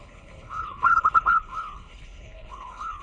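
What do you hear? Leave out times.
Zebra dove (perkutut) singing: rapid runs of short cooing notes.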